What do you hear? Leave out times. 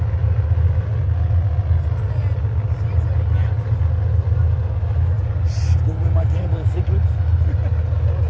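No-prep drag cars' engines rumbling low and steady.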